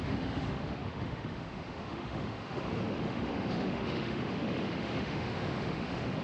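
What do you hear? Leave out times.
Wind buffeting the microphone, with road noise from a moving vehicle, as steady rushing noise without a clear engine tone.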